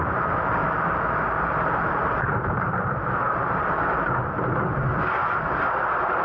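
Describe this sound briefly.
Steady wash noise of a commercial dish room, the dish machine and running water.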